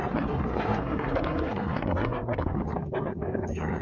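Wind buffeting the microphone: a loud, steady rumble with no pitch to it.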